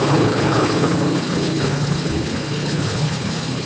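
Steady static hiss from a Sony LED TV's speakers, the white noise that goes with its snowy no-signal screen. It is a sign that the set now powers up and runs instead of stopping at the 6-blink standby fault.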